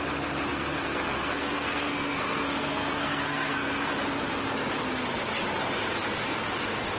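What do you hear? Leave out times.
Sinotruk HOWO dump trucks' diesel engines running loud and steady, with a few sharp knocks and clanks.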